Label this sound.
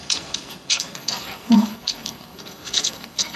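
clicks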